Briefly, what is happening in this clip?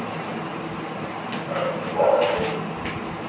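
A dog barking a few times at intervals.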